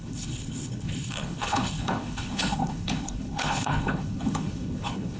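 Screwdriver tightening a screw into an analyzer's sheet-metal frame: irregular small metallic clicks and scrapes, the sharpest a little past halfway.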